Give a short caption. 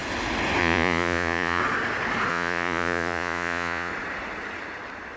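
Bombardier Talent 2 electric multiple unit passing at speed.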